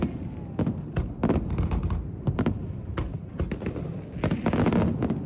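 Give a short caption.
Aerial fireworks display.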